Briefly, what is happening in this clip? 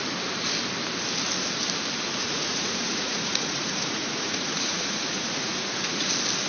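Meat slices sizzling on a hot griddle plate over a canister gas stove: a steady hiss with brief louder spatters now and then.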